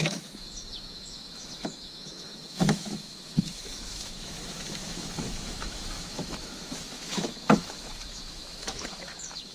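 Steady high insect drone with scattered short, high chirps. Over it, four or five sudden knocks and splashes from a kayak and its paddle, the loudest about 2.5 and 7.5 seconds in.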